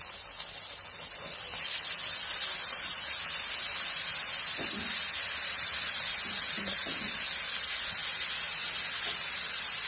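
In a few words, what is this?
frying sauce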